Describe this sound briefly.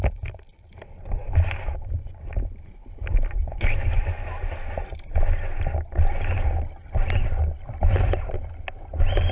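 Underwater speargun shot into a rock crevice.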